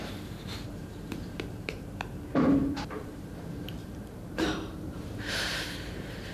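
A woman breathing quietly, with a few small mouth clicks and two short nasal sounds, about two and a half and four and a half seconds in.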